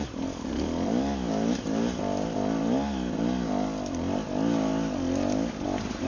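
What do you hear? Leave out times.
Enduro dirt bike engine revving up and down continually under throttle on a steep off-road slope, heard from the rider's helmet camera.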